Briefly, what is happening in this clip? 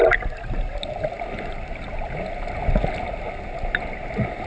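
Water heard from just below the surface by a submerged action camera in its housing.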